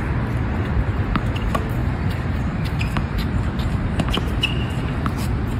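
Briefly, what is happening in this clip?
Scattered faint knocks of tennis balls being struck and bouncing on a court.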